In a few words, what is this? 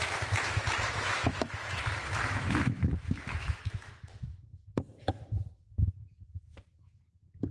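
applause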